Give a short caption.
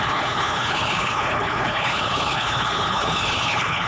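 BEML BD80 crawler bulldozer's diesel engine running steadily under load as its blade pushes soil.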